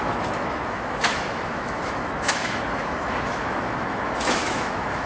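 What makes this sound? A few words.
ambient noise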